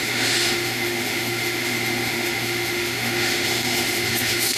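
A few faint clicks and ticks of small metal parts being handled by hand, over a steady low hum.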